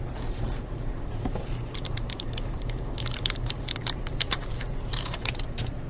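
Quick small clicks and taps of fingers working a laptop ribbon-cable connector latch and the plastic around it, a dense run of them from about one and a half seconds in, over a steady low hum.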